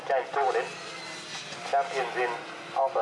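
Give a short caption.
Circuit public-address commentary: a man's voice talking almost without pause, with only short breaks.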